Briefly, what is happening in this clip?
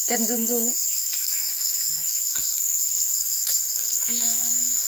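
Steady high-pitched chirring of insects in the surrounding vegetation.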